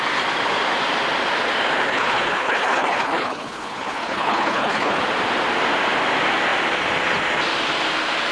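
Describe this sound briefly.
Cars driving slowly along a flooded road: a steady wash of tyres swishing through water, with engines running.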